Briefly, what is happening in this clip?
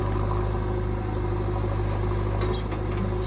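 JCB 3DX backhoe loader's diesel engine running as the backhoe arm digs and swings, its hum rising and falling with the load. Scattered short knocks and clatter of the bucket and soil.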